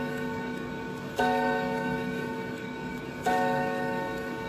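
Hermle 340-020 mantel clock movement's hammer striking a steel chime rod twice, about two seconds apart, on the same note each time. Each note rings on and fades slowly until the next strike, with the movement's faint ticking beneath.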